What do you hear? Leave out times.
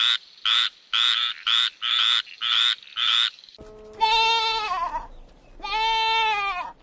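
A small green frog calling.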